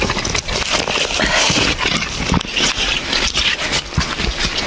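A hiker's footsteps on a trail, irregular dull thuds about every half second, under a steady rustle of rain shell and backpack.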